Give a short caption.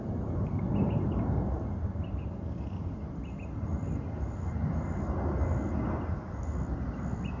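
Outdoor ambience dominated by wind rumbling on the phone microphone.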